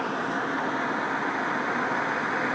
Via del Commercio, 36
Entrance of Ital Gas